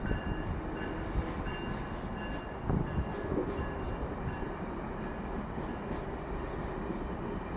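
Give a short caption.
Amtrak AEM-7 electric locomotive and its passenger coaches rolling past along the station track.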